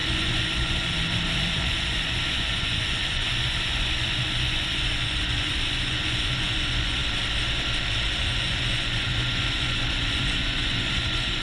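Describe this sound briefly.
Touring motorcycle riding steadily along an open road: a low engine drone under constant wind and road roar on a camera mounted on the bike's fairing.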